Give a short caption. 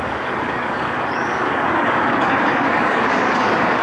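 Road traffic.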